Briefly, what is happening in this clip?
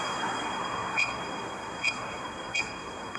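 Bikeshare docking station's card reader beeping as a key card is held to it.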